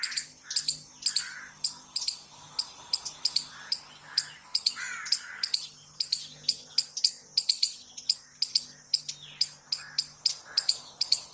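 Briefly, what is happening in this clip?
Palm squirrel chirping.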